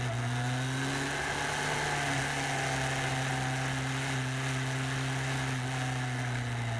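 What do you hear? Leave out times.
Kawasaki ZRX1200S inline-four motorcycle engine under way, its revs rising and falling again and again as it pulls out of bends and rolls off into the next, over a steady rush of wind.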